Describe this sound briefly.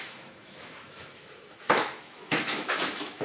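A trowel being handled in a plastic builder's bucket.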